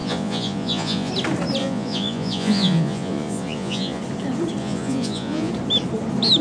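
Baby chicks peeping: a run of short, high-pitched peeps, a few a second, loudest near the end.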